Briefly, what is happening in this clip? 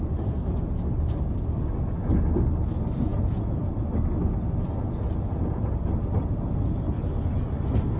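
Steady low rumble of a narrow-gauge railway carriage running along the track, heard from inside, with occasional light clicks and rattles.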